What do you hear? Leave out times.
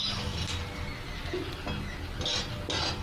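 Metal wire skimmer scraping and clinking against a metal kadhai as fried, puffed gond (edible gum) is scooped out, in scattered short strokes.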